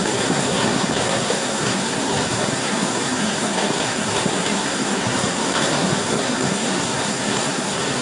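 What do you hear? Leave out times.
Steady hiss and hum of an old 16mm film soundtrack, with a few faint clicks.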